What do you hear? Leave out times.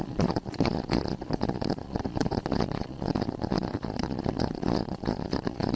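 Continuous low rumbling and crackling from a mountain bike ridden slowly uphill on a rough forest road, picked up through a handlebar-mounted action camera, with many small clicks and rattles from the bike and mount.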